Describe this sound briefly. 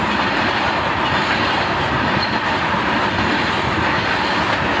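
Indian Railways freight train of tank wagons, hauled by electric locomotives, passing close by: a loud, steady rumble of steel wheels on rail with a rhythmic clickety-clack over the rail joints.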